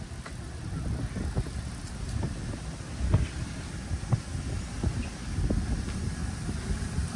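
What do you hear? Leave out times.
Wind rumbling on the microphone and road noise while riding bicycles along a city street, with scattered knocks and bumps from the bikes; car traffic in the background.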